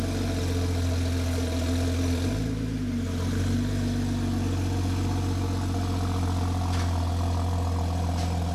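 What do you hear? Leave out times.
BMW E90 330i's straight-six running through a muffler-delete dual exhaust, idling steadily with a deep drone.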